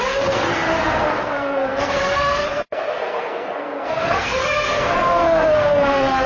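Red Bull Racing Formula One car's engine revving up and down in repeated rises and falls of pitch. The sound cuts out abruptly for an instant about two and a half seconds in, then the revs climb again and fall away in a long sweep near the end.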